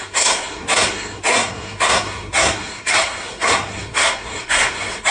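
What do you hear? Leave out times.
A woman doing breath of fire.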